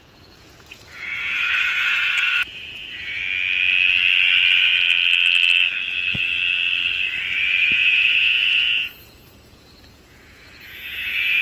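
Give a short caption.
Small tree frog calling close by, its throat sac puffing out with each call.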